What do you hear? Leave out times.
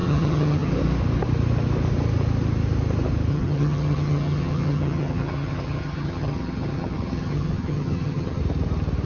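Motorcycle engine running while riding.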